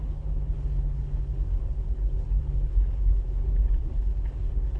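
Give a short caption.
Car driving at low speed, heard from inside the cabin: a steady low rumble of engine and road noise. The engine note rises and falls as the car speeds up and slows.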